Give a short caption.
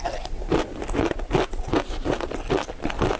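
Close-miked crunching and chewing of shaved ice heavily coated in purple sweet potato powder.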